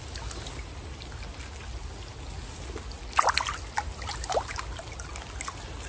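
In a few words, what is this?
fish splashing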